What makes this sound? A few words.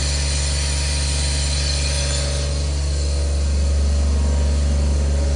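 air compressor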